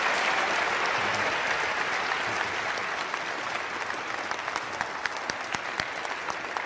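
Audience applauding: dense clapping that starts right away and slowly thins a little.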